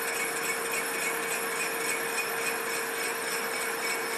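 Metal lathe running at slow speed, taking a light turning pass across the outside diameter of a cast iron wheel. It makes a steady hum with a fainter higher tone that pulses evenly.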